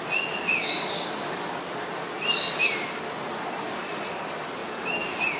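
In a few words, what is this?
bird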